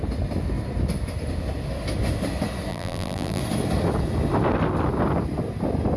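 Heisei Chikuho Railway single-car diesel railcar running across a concrete railway bridge, its wheels rumbling on the rails. It is loudest about three and a half to four and a half seconds in, as it passes close by.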